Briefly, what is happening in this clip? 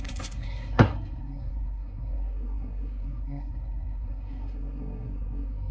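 A steady low hum.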